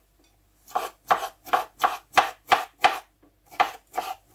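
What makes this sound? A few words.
knife chopping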